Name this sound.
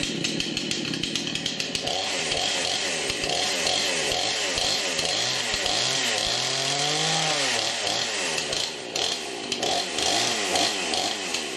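chainsaw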